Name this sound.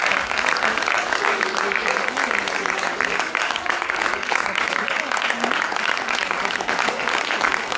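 applause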